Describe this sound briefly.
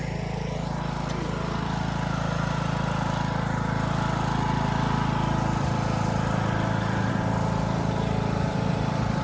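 A vacuum cleaner running steadily as its wand cleans inside a cabinet.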